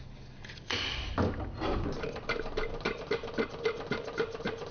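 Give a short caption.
Irregular metallic clinks and clatters of hand tools against metal fuel-line fittings on a diesel injection pump, in quick clusters.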